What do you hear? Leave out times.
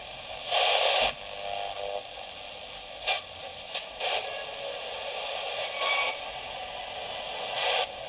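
Small multiband shortwave radio (a Kchibo KK-9813 clone) giving steady static and hiss from its speaker while being tuned across the 16-metre shortwave band.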